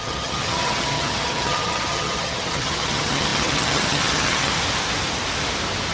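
Distant ocean surf: a steady rushing hiss that swells to a peak in the middle and eases off again. A few faint held tones sound over it.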